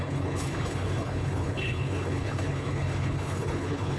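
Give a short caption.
A steady low hum.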